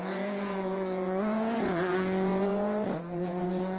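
Ford Fiesta rally car engine pulling hard out of a tight bend with a loud, steady high note. The note dips briefly twice, about two seconds and three seconds in, as the driver changes up a gear.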